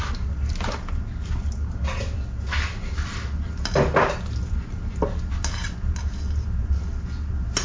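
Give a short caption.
A metal spoon and a ceramic plate clinking and scraping in scattered, irregular knocks as chopped vegetable filling is scooped and pushed into a raw fish, over a steady low hum.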